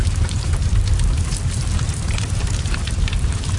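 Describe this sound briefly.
Heavy rain falling on a burning car, with many small ticks over the steady low rumble of the fire.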